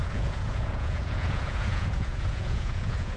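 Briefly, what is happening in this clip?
Wind buffeting a body-worn action camera's microphone on a downhill ski run, with the steady scrape of skis over packed, groomed snow.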